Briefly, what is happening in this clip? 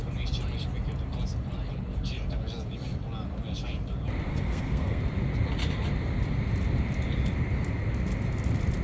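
Steady low rumble and hiss inside the passenger cabin of a Shinkansen bullet train running at about 240 km/h.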